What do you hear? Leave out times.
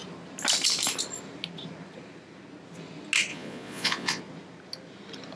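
Plastic parts of a Masterpiece Grimlock transforming robot figure clicking and knocking as its arms and fists are moved by hand. Scattered sharp clicks.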